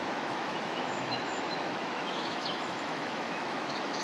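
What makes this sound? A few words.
rushing noise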